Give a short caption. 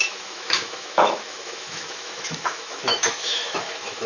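A metal spoon stirring cornstarch into cold water in a ceramic cup.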